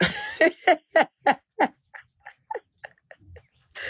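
A woman laughing: a quick run of about six "ha" pulses in the first two seconds, trailing off into faint breathy bits.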